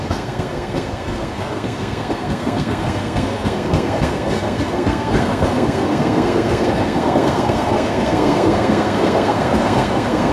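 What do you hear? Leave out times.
Passenger coaches of an Indian Railways express train rolling past at speed, their wheels clattering over the track.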